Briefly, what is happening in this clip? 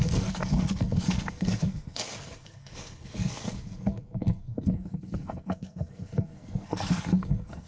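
Footsteps and crackling rustle in dry leaves and cut brush, with irregular knocks of gear against the body-worn camera and a low rumble of handling on the microphone.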